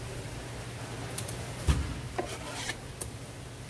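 Knife and fish handled on a plastic cutting board: short scrapes and light knocks, with one heavy thump about two seconds in as something lands on the board.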